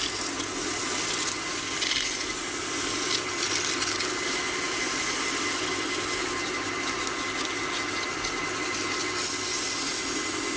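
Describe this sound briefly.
Wood lathe running steadily with 320-grit sandpaper held against the spinning yew vase: a continuous, even sanding hiss over the steady tone of the lathe.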